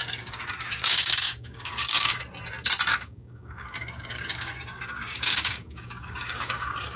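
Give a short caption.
A marble running down a plastic marble run: sharp clicks and clacks as it drops through the tubes and strikes the track pieces, with a few longer stretches of rolling noise as it circles in the funnel bowls.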